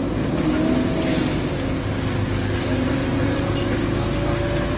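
A Wright StreetCar articulated bus on a Volvo B7LA chassis, heard from inside the cabin: its diesel engine and drivetrain run with a steady low rumble and a whine that slowly rises in pitch. Faint rattles come from the interior fittings.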